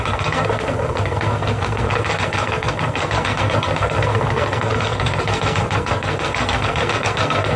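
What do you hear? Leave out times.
Wooden spinning wheel running, a steady fast clicking whirr of the wheel and flyer, starting abruptly as the wheel is set turning.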